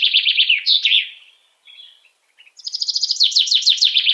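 A songbird singing: a fast trill of repeated falling notes ending in a short flourish, given twice with a pause of about a second and a half between the phrases.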